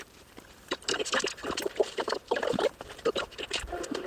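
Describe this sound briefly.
Close-up crunching and chewing of crispy fried chicken.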